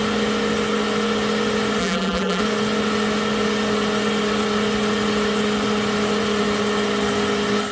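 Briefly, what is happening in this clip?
A kitchen appliance's electric motor switches on suddenly and runs loud and steady with a constant hum.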